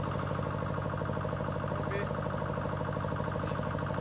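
An engine running steadily at idle, a constant pulsing drone.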